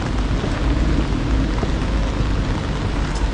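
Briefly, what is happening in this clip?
City street in the rain: a steady low rumble of traffic under the even hiss of falling rain.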